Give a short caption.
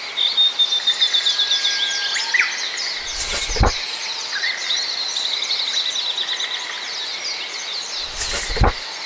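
Nature ambience of many small birds chirping rapidly over a steady hiss of insects, fading in and fading out.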